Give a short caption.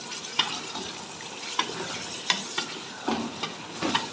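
Mutton pieces frying and sizzling in hot oil with onions in a pressure cooker, a steady hiss. A wooden spatula stirring the meat gives irregular scrapes and knocks against the pot.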